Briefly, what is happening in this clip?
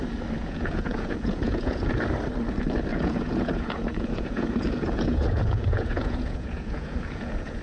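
Trek Remedy mountain bike rolling over a rocky dirt trail: tyres crunching over gravel and stones with frequent rattles and knocks over bumps, and wind buffeting the microphone.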